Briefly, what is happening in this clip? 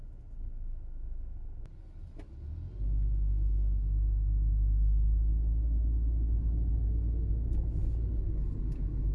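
Car driving in city traffic, heard from inside: a steady low engine and road rumble.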